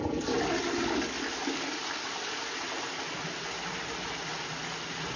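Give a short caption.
Dauntless high-level toilet cistern flushing.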